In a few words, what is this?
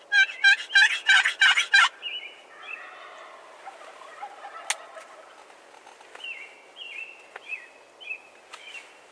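turkey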